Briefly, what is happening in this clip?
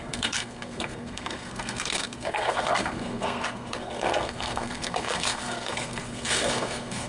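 Topps Finest football card packs being torn open, their wrappers crinkling in irregular bursts, with sharp clicks as the cards are handled.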